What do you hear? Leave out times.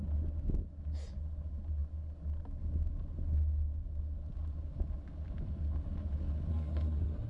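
Wind buffeting the microphone of a bicycle-mounted camera while riding, a steady low rumble with tyre noise from the road surface.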